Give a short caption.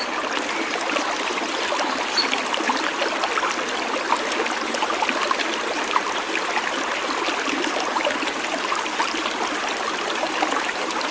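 Shallow stream flowing, a steady rush of running water.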